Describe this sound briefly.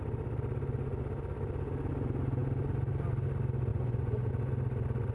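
Single-cylinder four-stroke dual-sport motorcycle engine running under way on a dirt road, heard from a bike-mounted camera with wind and road noise.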